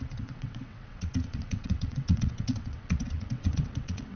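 Typing on a computer keyboard: a quick, uneven run of keystrokes that stops a little before the end.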